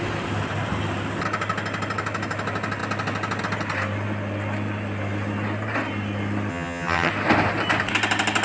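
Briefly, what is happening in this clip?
Diesel engine of a loaded BharatBenz tipper truck running as it drives across the quarry floor.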